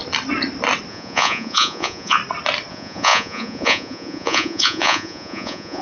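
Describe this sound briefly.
Dry raw basmati rice grains crunched and chewed in the mouth.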